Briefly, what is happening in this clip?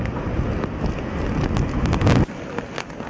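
Typhoon wind gusting and buffeting the microphone, with rain and scattered sharp crackles.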